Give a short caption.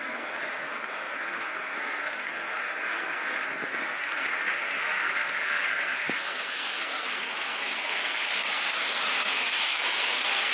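Model train running on plastic roadbed track: the small electric motor of the steam locomotive whirring, with the wheels of the passenger cars rattling over the rails.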